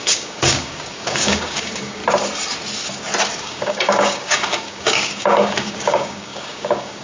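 Scattered light clicks, taps and rustles from trading cards and their foil packaging being handled on a table, at irregular intervals, the sharpest about half a second in and about five and a half seconds in.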